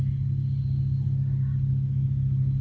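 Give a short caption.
Steady low hum.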